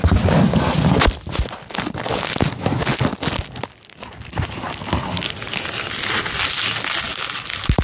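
Plastic packaging and bubble wrap crinkling and rustling as a wrapped bottle is handled and unwrapped, with a sharp click about a second in and another near the end.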